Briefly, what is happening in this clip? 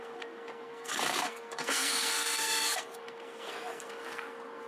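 Power screwdriver backing out a CB radio's cover screws.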